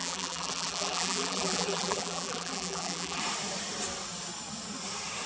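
Asian honey bee (Apis cerana) colony clustered on its comb, hissing: a steady hiss over a low buzz of wings, the colony's alarm sound when it is disturbed.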